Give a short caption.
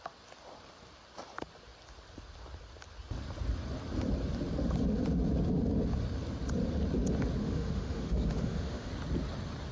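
Rain falling.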